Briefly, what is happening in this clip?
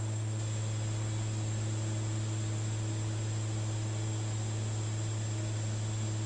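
3 MW condensing steam turbine running steadily with no load on a test bed.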